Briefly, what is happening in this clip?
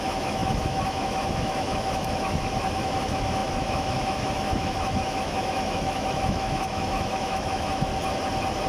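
Conventional milling machine face-milling a metal block at a slow feed rate.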